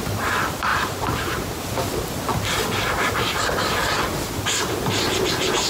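Whiteboard marker drawing an arrow on a whiteboard: faint, short scratching strokes of the felt tip on the board.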